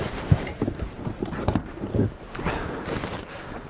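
Rummaging through gear in a car boot to pull out a Jetboil gas stove: rustling of bags and clothing with a few irregular light knocks and clunks, a sharper click about half a second in.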